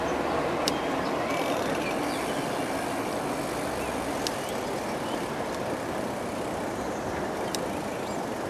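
Steady rushing noise of an e-bike ride: tyres rolling and air moving past the microphone, with a few faint clicks.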